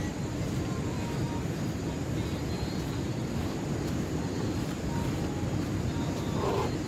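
Night insects, crickets, chirping with a steady high trill over even background noise. A brief louder sound breaks in about seven seconds in.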